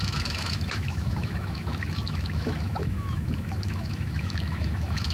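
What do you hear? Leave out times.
Ambience aboard a small fishing boat at sea.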